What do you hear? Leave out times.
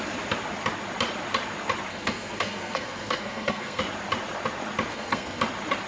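Sharp taps of a hard tool striking green bamboo as a bamboo table frame is fitted together.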